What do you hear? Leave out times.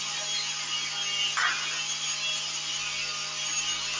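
Kenwood Cookeasy Platinum cooking food processor running steadily with a low hum while it blends roasted pepper.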